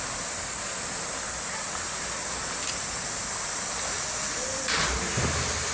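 Polar bear splashing in its pool: two loud, heavy splashes of water about five and five and a half seconds in as it heaves itself up out of the water, over a steady background wash of noise.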